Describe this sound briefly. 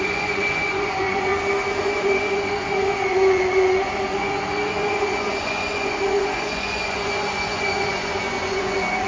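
Electric motor of a power tool running at a steady speed with an even whine.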